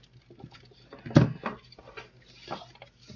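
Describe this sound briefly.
Yu-Gi-Oh! structure deck's cardboard box and card wrapping being opened by hand: irregular rustling, tearing and sharp crinkles of packaging, with a few louder snaps.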